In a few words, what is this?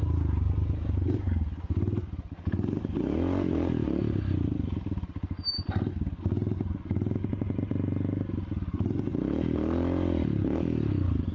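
motorcycle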